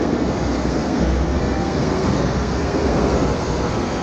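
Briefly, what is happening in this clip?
Berlin U-Bahn train pulling into an underground station and slowing along the platform: a loud, steady rumble of wheels on rails, with a falling whine from its motors as it decelerates.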